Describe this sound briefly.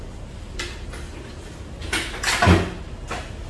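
A few separate knocks and clatters.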